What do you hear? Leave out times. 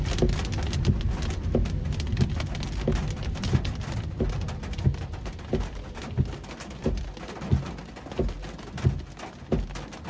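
Heavy rain pattering on a moving car, with steady low road and tyre rumble.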